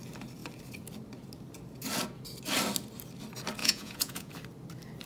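Plastic case halves of a Dewalt 12 V Max battery pack rubbing and scraping as they are pressed together by hand, with a few light clicks in the second half.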